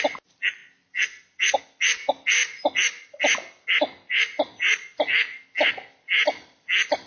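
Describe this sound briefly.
Northern shoveler calls.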